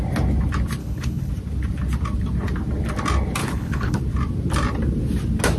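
Light plastic and metal clicks, taps and rattles of a ring light being turned on its mount and its tripod stand being handled, scattered throughout, with a louder cluster of clicks near the end.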